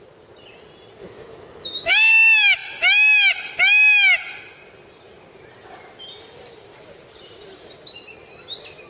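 Indian peafowl (peacock) giving three loud calls in quick succession, each cry rising and then falling in pitch, about one and a half seconds in; faint small chirps follow.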